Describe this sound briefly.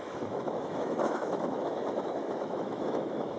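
Summer toboggan sled running down a metal trough track: a steady rolling noise that swells and dips with the ride's speed and curves.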